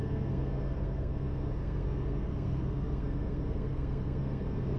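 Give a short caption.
Agusta AW119 helicopter's turboshaft engine and rotors running steadily at flight rotor speed, heard from inside the cockpit. A constant low drone carries faint steady whining tones above it.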